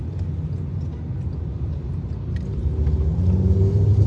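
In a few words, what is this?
car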